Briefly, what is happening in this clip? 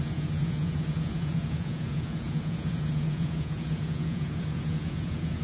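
Steady low machine hum of a commercial kitchen, with an even hiss over it that holds unchanged throughout.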